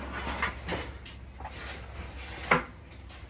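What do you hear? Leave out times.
Clutter being handled.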